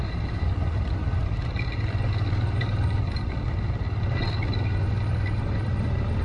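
Honda Transalp 700 motorcycle engine running at a steady pace on a dirt track, with tyre and wind noise and a few faint ticks.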